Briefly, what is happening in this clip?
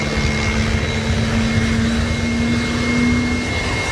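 Sukhoi Su-30MKI's twin AL-31FP turbofan jet engines running, a steady loud rush with a constant high-pitched whine.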